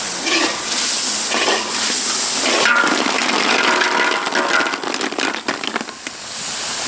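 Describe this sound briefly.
Large snails stir-fried in their shells in a metal wok: the shells clatter, click and scrape against the pan and each other as a spatula turns them, in a dense run of irregular clicks.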